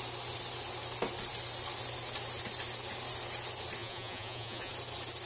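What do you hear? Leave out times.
Chicken in a dark sauce sizzling in an aluminium pot on a gas stove: a steady hiss whose level steps up and down a few times, with a few light clicks of a fork against the pot.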